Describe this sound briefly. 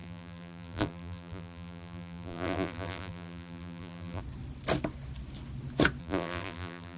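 Thick magenta slime being pressed, stretched and squeezed by hand, giving sharp sticky clicks and pops.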